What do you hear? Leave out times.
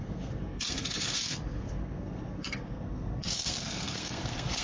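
Chopped onion sizzling as it fries in oil in a stainless steel pot, sautéed until soft and golden.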